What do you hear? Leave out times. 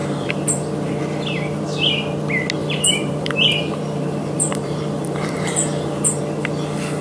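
Birds chirping: short, scattered calls, some sweeping in pitch, over a steady low hum.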